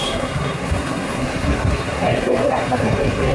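Steady low background rumble of the kind traffic makes, with faint, indistinct voices wavering through it.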